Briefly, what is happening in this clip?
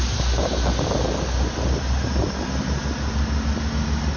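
South Western Railway Class 159 diesel multiple unit pulling away from the platform under power, its underfloor diesel engines giving a steady low drone over the rumble of the moving train.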